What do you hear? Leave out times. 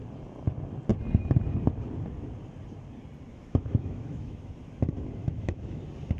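Fireworks shells bursting in irregular bangs over a steady low rumble.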